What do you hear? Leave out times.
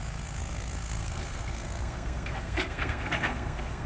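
Caterpillar hydraulic excavator's diesel engine running steadily as it digs through a pile of sand and dirt and swings its bucket, with several separate clanks and knocks from the bucket and boom. There is a brief squeal late on.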